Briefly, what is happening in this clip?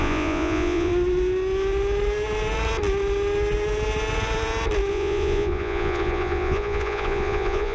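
Racing superbike's engine at high revs under hard riding.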